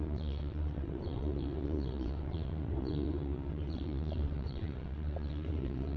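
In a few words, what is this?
bird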